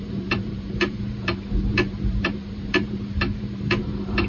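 Old pendulum wall clock ticking faintly and evenly from its escapement, about two ticks a second: the tick-tock of a clock beating 7200 times an hour.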